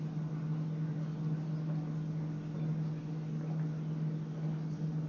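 Steady low hum from a kitchen appliance, with a faint even hiss behind it.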